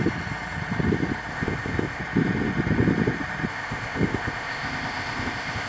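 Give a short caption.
Kubota DC-105X combine harvester's diesel engine running while its unloading auger empties threshed rice into sacks: a low, uneven rumble.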